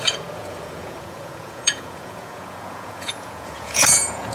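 Light metallic clicks and clinks as a BMW E30 M3 oil filter head with its new fittings is handled and set on the workbench. The loudest is a ringing clink near the end.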